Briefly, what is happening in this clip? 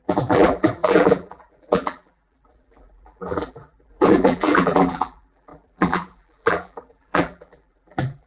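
A crumpled sheet crinkling as it is scrunched in the hand and dabbed onto a painted canvas, in about ten short crackly bursts with brief silences between.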